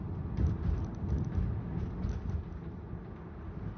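Steady low rumble of road and tyre noise inside a moving car's cabin, fluctuating slightly as it drives along.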